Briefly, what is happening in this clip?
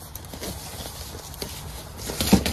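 Gear being moved around in a work van.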